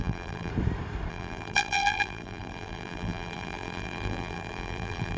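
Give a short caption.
Vehicle engines rumbling low and steady.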